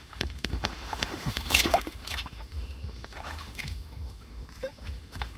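Hands splashing and sloshing in shallow running water, picking snails out of the mud, with scattered short splashes and small knocks. The loudest splash comes about two seconds in.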